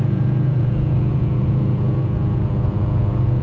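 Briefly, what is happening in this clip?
Steady low mechanical rumble with a constant hum.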